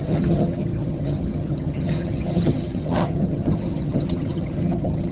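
Wind rumbling on the microphone aboard a small open fishing boat, with a faint steady hum and a couple of light knocks about two and a half seconds in.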